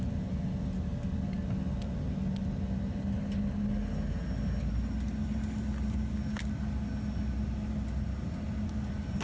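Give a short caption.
Airliner cabin noise: the aircraft's engines running as a steady low rumble with a held drone that shifts pitch slightly a few times.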